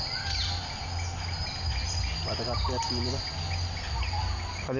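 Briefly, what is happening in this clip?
A hand-thrown cast net landing on the water.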